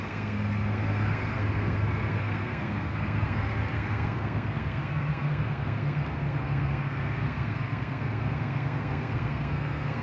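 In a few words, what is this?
traffic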